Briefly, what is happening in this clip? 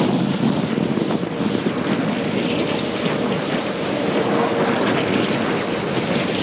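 Wind buffeting the microphone over a choppy sea, with waves washing against the boat's hull.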